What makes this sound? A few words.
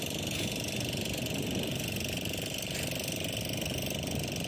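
engine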